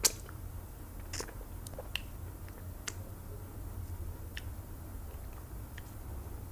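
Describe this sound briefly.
Close-up chewing and eating sounds from a person eating eba and okro-melon soup with goat meat and smoked fish by hand.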